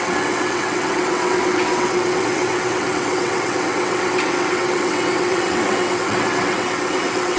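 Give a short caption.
Truck tyre changer machine running, a steady motor hum, with a few short bursts of air hiss.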